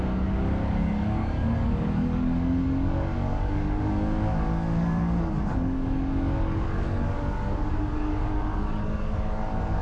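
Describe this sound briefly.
BMW E36 M3's straight-six engine heard from inside the cabin, accelerating hard through the gears, its pitch climbing and dropping back at each upshift.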